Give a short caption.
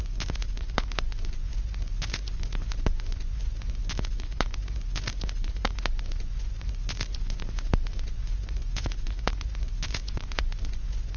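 Steady crackling static: irregular sharp pops and clicks over a faint hiss and a low hum.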